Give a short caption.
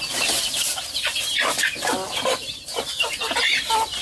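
A flock of domestic chickens clucking, in many short, irregular calls.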